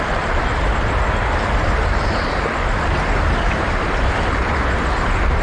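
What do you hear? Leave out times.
Steady outdoor rushing noise with low wind rumble on the microphone and a few faint, short, high chirps.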